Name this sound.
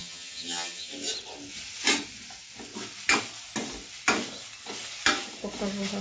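stirring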